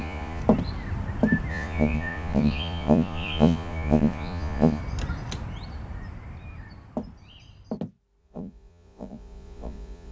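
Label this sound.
knocking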